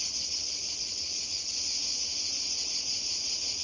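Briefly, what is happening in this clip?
Cicadas buzzing in a dense, steady, shrill chorus.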